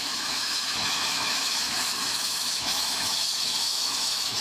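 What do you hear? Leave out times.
Narrow-gauge steam locomotive Mh.6 hissing loudly as steam blows from its cylinder drain cocks while it starts away.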